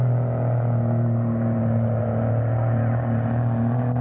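Pickup truck engine running hard at high, nearly steady revs while pulling a weight-transfer sled.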